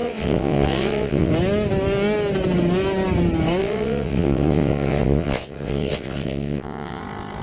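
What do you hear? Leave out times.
Quad bike (ATV) engines heard across a run of short clips.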